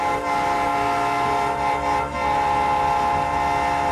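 A multi-note horn sounding in one long, loud, steady blast.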